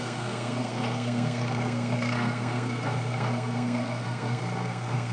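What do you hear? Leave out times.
Rotary floor machine running as it is walked across the carpet scrubbing it: a steady motor hum with an even tone.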